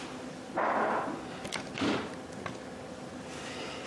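Hard plastic sewing machine carrying case being set down on a cloth-covered table: a short rustling whoosh about a second in, then three sharp clicks, one with a low knock, over the next second or so.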